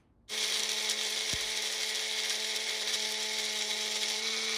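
Electric mixer grinder (mixie) switched on about half a second in, its motor running steadily at speed with a constant hum as it grinds roasted whole spices in its small jar into garam masala powder.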